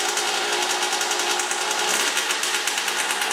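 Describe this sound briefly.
2000 Kawasaki KX125 two-stroke single-cylinder dirt bike being kick-started.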